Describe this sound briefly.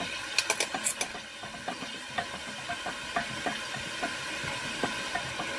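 Diced onions sizzling in hot oil in a pot while a silicone spatula stirs them, scraping and tapping against the pot.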